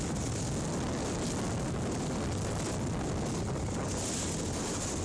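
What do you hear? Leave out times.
Inflatable boat running at speed: a steady low motor hum under heavy wind buffeting on the microphone and the rush of water off the hull.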